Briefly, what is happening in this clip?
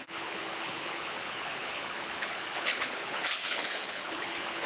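Steady hiss.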